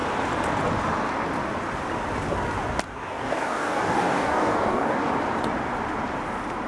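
Road traffic going by: a steady rush of tyres and engines that swells a little around the middle and eases toward the end, with one sharp knock about two and a half seconds in.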